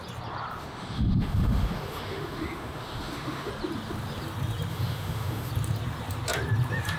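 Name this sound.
birds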